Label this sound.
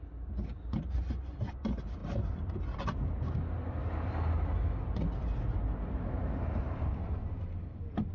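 wheel arch liner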